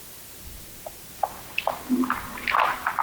Mont-Saint-Guibert, Belgique - Earthworms eating
On the all-animals-eating collection, this strange recording is about earthworms. These are earthworms eating. There's normally no noise or quite nothing with earthworm, but I was completely atracted to disclose their secret life. So, to succeed, I made a strategy. I buried two adjoined contact microphones in a very packed mold. Around the microphones, I disposed a layer of coffee ground, as I know earthworm love wet and cold coffee ground. It was a trap and a gift to them, in aim to attract them near the microphones. I deposited three nervous earthworm on the summit of a jam jar. I let them dig in the mold. They immediatly plunged near the coffee and eat it. It makes this extremely strange sound.
On this recording, I made no alteration, but in fact I really can't explain why it makes these kind of noises. Perhaps ground small collapses and crushing is a kind of important thing in a earthworm existence.